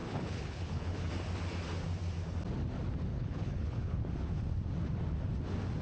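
Strong wind buffeting the microphone over a steady low rumble.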